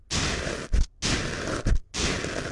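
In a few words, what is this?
slime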